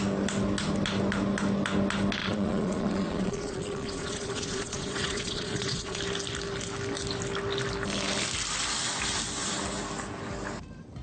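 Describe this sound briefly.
Red-hot Damascus steel fillet knife blade quenched in a tub of water.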